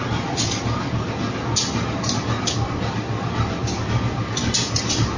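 Two diesel-electric locomotives, CC 203 and CC 201, shunting slowly: a steady low engine rumble, with frequent short, sharp high hisses.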